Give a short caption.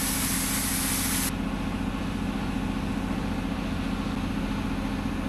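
Pressure washer running with a steady motor hum.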